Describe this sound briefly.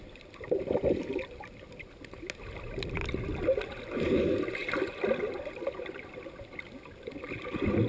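Muffled water swishing and gurgling recorded under water, swelling and fading unevenly as a swimmer moves and strokes nearby, with a few sharp knocks.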